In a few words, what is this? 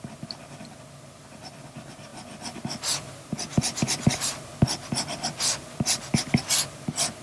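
stylus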